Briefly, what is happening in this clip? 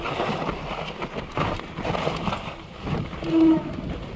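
Downhill mountain bike descending a rough dirt trail at speed: tyres rumbling over dirt, roots and rocks, with the chain and frame rattling and knocking on the bumps and wind on the microphone.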